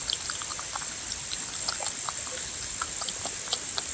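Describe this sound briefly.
Groundhog chewing a piece of peach.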